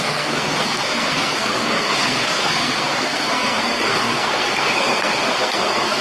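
Steady outdoor background hiss, even and unchanging, with a few faint sharp clicks, one just after the start and two more about four and a half to five and a half seconds in.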